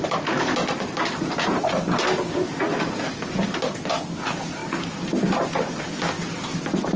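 Irregular light clicks and taps of metal feeding tongs knocking against a plastic tub and against each other.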